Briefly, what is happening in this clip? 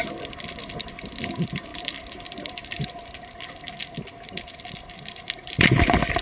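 Underwater sound heard through a camera housing: water rushing and gurgling in several irregular swells, with quieter stretches between.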